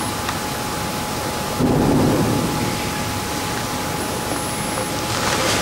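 A single dull thump about one and a half seconds in, fading over about a second, over a steady faint hiss and a thin steady tone.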